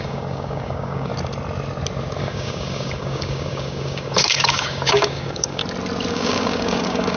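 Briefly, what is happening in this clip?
Small boat engine running steadily.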